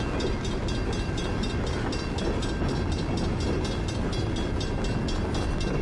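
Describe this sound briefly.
Freight train of CSX coal hopper cars rolling steadily past, a continuous rumble and rattle of steel wheels on the rails.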